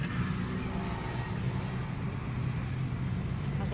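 A steady low hum from a running motor, with a faint click or two near the start.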